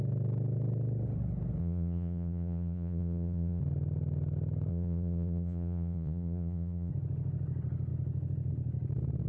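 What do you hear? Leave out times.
Parallel-twin motorcycle engine under way, its pitch climbing under throttle and dropping back at gear changes or roll-offs several times. The sound is close-up and without wind noise.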